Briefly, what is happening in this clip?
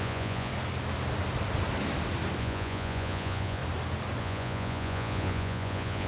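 Steady rush of wind and choppy sea water, with a low steady hum underneath.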